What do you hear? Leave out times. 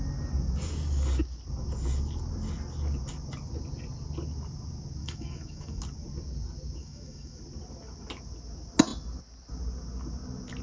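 Close-up eating sounds: noodles being slurped off a fork and chewed.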